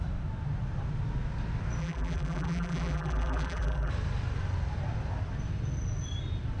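Motor scooters in a narrow street over a steady low rumble of traffic; one scooter passes close about two and a half to three and a half seconds in.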